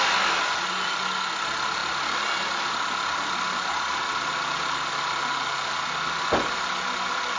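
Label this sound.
car engine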